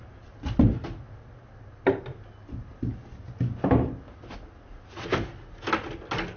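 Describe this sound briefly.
Irregular knocks and clatters of objects being handled on a small table, about a dozen, several of them sharp.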